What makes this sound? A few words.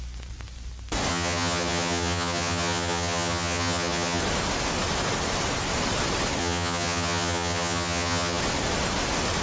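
static noise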